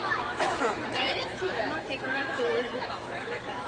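Chatter of several people talking, with no clear words.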